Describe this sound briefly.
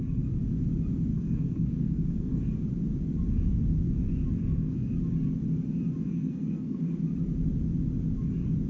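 Steady low mechanical hum with several constant tones and a rumble underneath.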